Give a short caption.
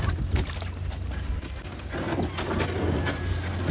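Wind buffeting the microphone, with water and scattered knocks from a rowed dinghy.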